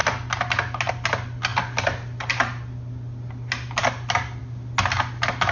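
Typing on a computer keyboard: quick runs of keystrokes, with a pause of about a second midway before the typing resumes.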